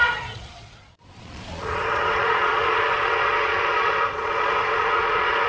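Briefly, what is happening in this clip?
Splash-park water tower's warning sound cues, the sounds it makes before it dumps its water.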